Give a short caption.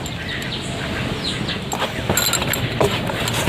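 Hands kneading wheat-flour dough in a steel bowl: soft squishes and a few sharp knocks against the metal.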